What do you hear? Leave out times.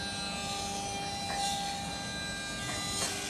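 CNC router spindle milling walnut boards: a steady machine whine under the hiss of the bit cutting wood.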